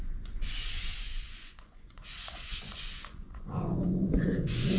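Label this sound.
spray bottle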